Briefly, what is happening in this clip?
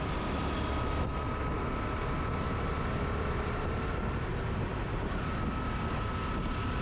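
Motorbike riding in city traffic.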